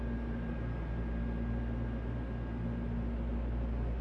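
Steady low mechanical hum with a faint thin high tone running through it, the even drone of a running appliance such as a fan or air conditioner.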